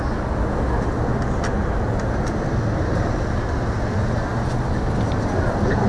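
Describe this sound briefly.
Steady street traffic noise from a busy city intersection, a low rumble of passing cars, with faint voices of passers-by and a few light clicks.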